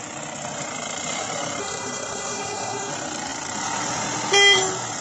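Mahindra Bolero SUV's engine running as it crawls slowly down a rocky dirt track. A short horn toot sounds about four seconds in.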